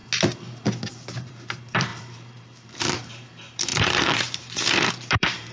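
A deck of affirmation cards being shuffled by hand: irregular bursts of rustling and flicking about once a second, the strongest about one and a half, three and a half and four and a half seconds in, over a faint steady low hum.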